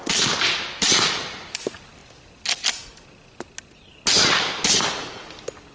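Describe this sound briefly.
Six suppressed .45 shots from an FNX-45 Tactical pistol through a SilencerCo Osprey 45 suppressor fired wet, with wire-puller gel inside.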